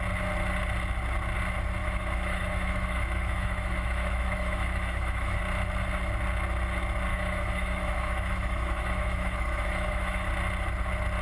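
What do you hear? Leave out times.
A 31 hp Mud Buddy Hyperdrive surface-drive mud motor running steadily at cruising speed, pushing an 18-foot Gator Trax jon boat, loud and unchanging throughout.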